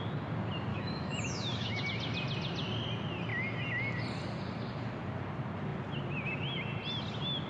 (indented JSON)
{
  "title": "Cra., Bogotá, Colombia - Atmosphere Residential Complex Park Mallorca 2, Modelia, Fontibón",
  "date": "2021-05-18 04:30:00",
  "description": "4:30 a.m. Mono recording. Early morning atmosphere in a residential neighborhood park surrounded by lots of nature, leafy trees and green areas near a main avenue not very crowded at that time. Landscape with diverse bird songs, soft breeze and in the background sound of vehicles passing by (buses, trucks, motorcycles and cars). No sounds of people exercising or voices, no dogs walking.",
  "latitude": "4.67",
  "longitude": "-74.13",
  "altitude": "2549",
  "timezone": "America/Bogota"
}